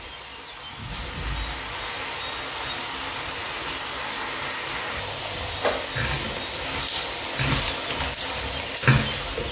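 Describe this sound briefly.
Chicken-breast patties sizzling steadily in hot oil in a stainless steel frying pan over medium heat.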